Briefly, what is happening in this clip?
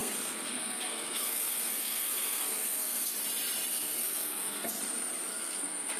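Horizontal glass drilling machine drilling through a glass sheet with water coolant: a steady grinding, rushing noise over a high steady whine.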